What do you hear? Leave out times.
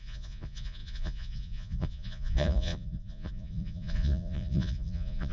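Rubber-band speargun fired underwater at a whiting.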